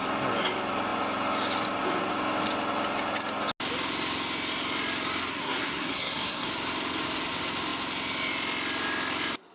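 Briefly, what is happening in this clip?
Small electric motor of a tinsmith's equipment running steadily with a whine.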